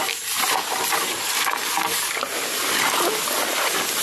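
Dense grass and leaves rustling and crackling as a bamboo pole is jabbed again and again into thick undergrowth, with irregular short snaps and scuffs.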